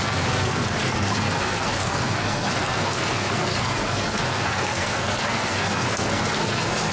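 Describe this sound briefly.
Heavy rain falling steadily, a dense hiss of drops with scattered sharper ticks.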